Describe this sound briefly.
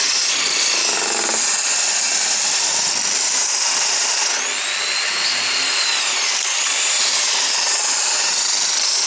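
Angle grinder with a sanding disc whining as it grinds a small piece of wood, its pitch dipping under load.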